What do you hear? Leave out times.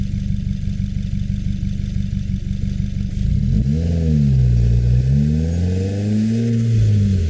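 2015 Subaru WRX's turbocharged 2.0-litre flat-four with a muffler-delete axle-back exhaust, heard from inside the cabin while driving.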